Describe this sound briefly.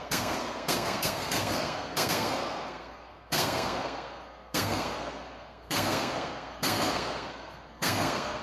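Pistol shots on an indoor range, more than a dozen in all.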